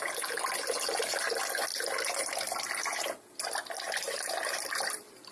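Thin stream of water poured from a plastic cup, splashing into shallow bathwater in a stainless steel sink. It pauses briefly about three and a half seconds in and again near the end.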